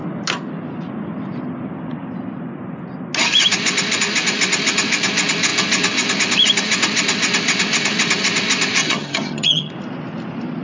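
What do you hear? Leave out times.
Yamaha Drag Star 250's air-cooled V-twin being started.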